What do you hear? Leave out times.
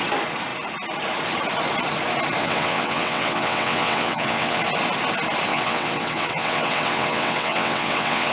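Piling rig's winch machine engine running steadily, a loud even mechanical noise.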